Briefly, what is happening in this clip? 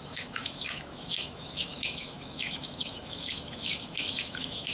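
Silicone spatula stirring peanut butter, sugar and vegetable oil together in a glass bowl.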